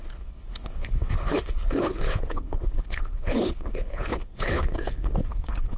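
Close-miked eating sounds: spicy noodles and a large sauced piece of meat being bitten and chewed in irregular wet bursts, with chopsticks scraping against the metal bowl.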